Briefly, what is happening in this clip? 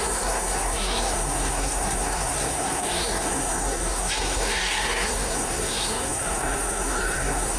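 Outdoor ambience: insects chirping in a fast, even pulse with birds calling.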